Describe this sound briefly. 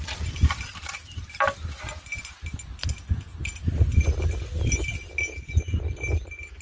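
A small bell tinkling almost without a break, over uneven low rumbling on the microphone.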